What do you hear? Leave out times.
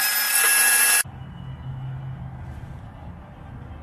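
Power saws running in a wood shop.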